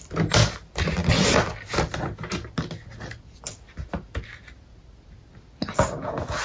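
Sliding paper trimmer and cardstock being handled: a sharp click about half a second in, then scraping slides of the cutter head and rustles of the paper with light taps, and another longer scrape building near the end.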